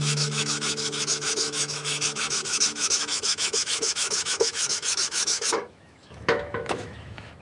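Fast, even back-and-forth rubbing strokes, about six a second, of hand abrasion on a motorcycle part as it is being worked over. The rubbing stops abruptly about five and a half seconds in, followed by a couple of light knocks.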